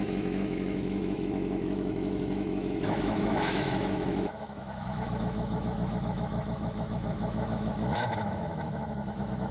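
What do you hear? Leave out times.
Combustion engines running and revving, one after another with sudden changes between them. The pitch rises and falls with the throttle.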